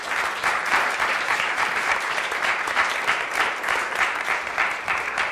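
Audience applauding, breaking out all at once as the talk ends.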